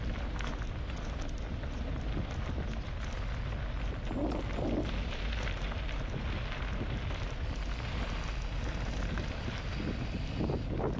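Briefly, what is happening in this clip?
Wind buffeting the microphone on a moving mountain bike: a steady low rumble, with rattles and clicks from the bike running over rough ground.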